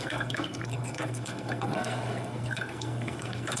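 Irregular small clicks and taps of cable connectors being handled and fitted onto an RCA-10 ultrasonic corrosion scanner, over a steady low hum.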